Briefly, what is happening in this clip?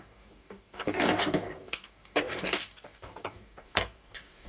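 A brush scrubbing dirt off an Amiga A600 motherboard: runs of quick, scratchy bristle strokes with short pauses between them.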